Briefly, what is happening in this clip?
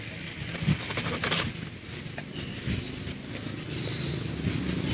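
Fingers working and pressing loose compost-and-soil mix into a plastic pot around a bonsai's roots: faint rustling and scraping.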